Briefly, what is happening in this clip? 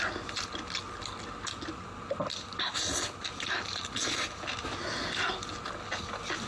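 Close-miked eating of pork-skin rolls: biting and chewing, heard as many irregular short clicks and smacks.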